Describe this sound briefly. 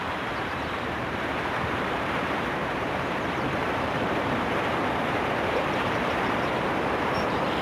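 Fast river water rushing steadily over a rocky riffle.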